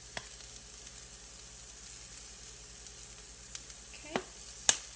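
Chopped cauliflower and vegetables sautéing in a pan, a steady low sizzle, with a few light clicks and taps, the sharpest one just before the end.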